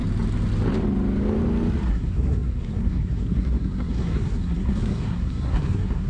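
Can-Am Renegade XMR 1000R's V-twin engine running at low speed through an SLG Sniper slip-on exhaust, with a short rev about half a second in.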